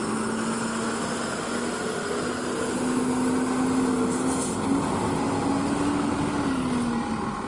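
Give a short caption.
Heavily loaded multi-axle lorries and a car driving past on a highway: diesel engines running and tyres rolling on the road surface.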